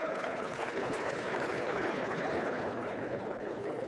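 Audience applauding steadily, easing off slightly toward the end.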